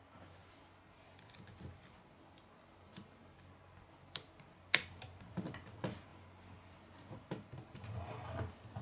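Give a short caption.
Plastic K'nex rods and connectors clicking and rattling as they are handled and fitted together by hand: scattered sharp clicks with a few louder snaps, and short spells of rustling handling in between.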